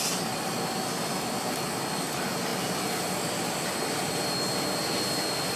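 Steady rushing hum of commercial kitchen equipment, with a thin high whine running through it. A brief scrape sounds right at the start.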